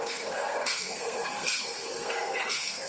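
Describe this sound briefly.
Electric grinding mill on a multipurpose chaff cutter running and pulverising hard dried turmeric roots into fine powder.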